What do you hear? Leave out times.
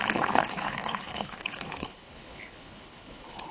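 Moroccan mint tea poured from a height out of a silver teapot into glass tea glasses.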